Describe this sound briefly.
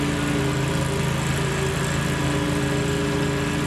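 Engine of a stand-on mini track loader (skid steer) running steadily under load as it drives over gravel and works its bucket. Higher tones rise, fall and come and go over the engine note as the machine moves and the bucket is raised and lowered.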